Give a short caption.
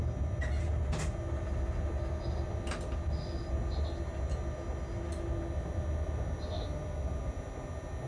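Locomotive cab at low speed: a steady low rumble of the running gear and machinery with a constant hum, and a few sharp clicks.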